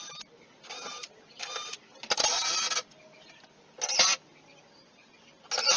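Cordless drill motor running in about six short bursts, drilling pilot holes into a pine panel. The longest and loudest burst comes about two and a half seconds in.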